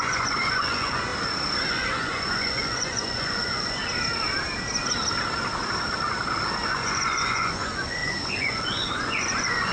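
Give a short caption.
Dawn chorus in the Tanzanian bush: many birds calling and chirping at once.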